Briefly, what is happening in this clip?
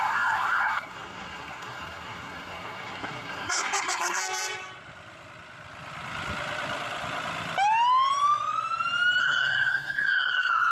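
Fire trucks' diesel engines running as they pull out.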